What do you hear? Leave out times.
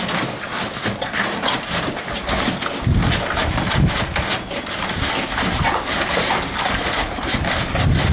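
A horse eating loose grain from a feed pan: its lips work over the pan picking up the kernels, with frequent small crisp clicks and crunching as it chews.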